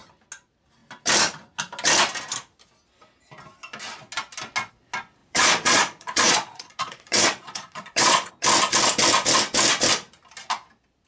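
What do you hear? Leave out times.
Pneumatic air chisel hammering in short on-and-off bursts against steel rivets, cutting them out of a steel hub plate riveted to aluminum fan blades: a rapid metal-on-metal chatter that starts and stops many times.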